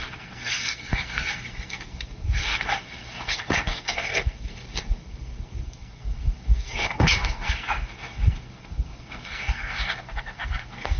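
Pages of a hardcover book being leafed through and handled, with bursts of paper rustling and two sharp taps of the book being handled, the louder one about seven seconds in.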